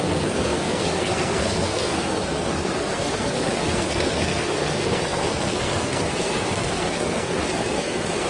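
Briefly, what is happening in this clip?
Heavy rain falling on paving and plants, a steady, even hiss of water.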